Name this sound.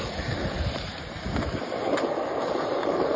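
skateboard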